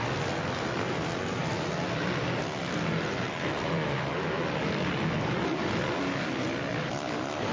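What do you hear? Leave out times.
Several motocross motorcycle engines running together on the track, heard as a continuous loud drone.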